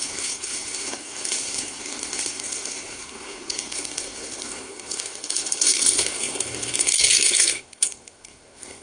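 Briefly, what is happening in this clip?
Battery-powered toy train rattling along plastic track, its small geared motor and wheels clattering in several louder stretches, with a few sharp clicks of plastic cars and a short break where it stops.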